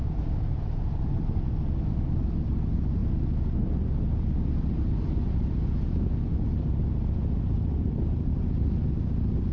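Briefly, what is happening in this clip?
Harley-Davidson V-twin motorcycle engine running steadily under way.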